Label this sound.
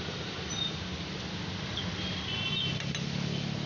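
traffic horns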